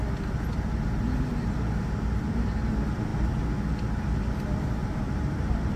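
Steady cabin noise inside a Boeing 787-9 Dreamliner moving slowly on the apron: an even low rumble with air hiss and a faint steady whine.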